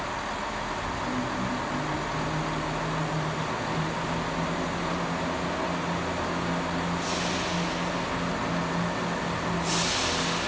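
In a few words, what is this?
diesel train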